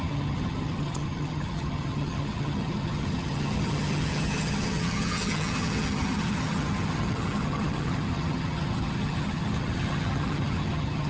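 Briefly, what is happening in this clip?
Interior drone of a Mercedes-Benz Conecto LF city bus's diesel engine running, heard from inside the passenger cabin, steady.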